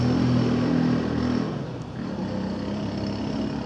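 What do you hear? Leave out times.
Drone of the T-41D Mescalero's piston engine and propeller flying overhead.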